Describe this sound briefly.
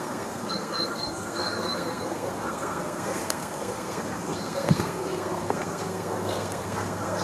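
Outdoor ambience of scattered short high chirps.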